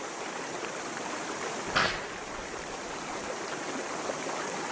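Hippopotamus surging through a swollen river, water rushing and sloshing around its body, with one louder splash about one and a half seconds in.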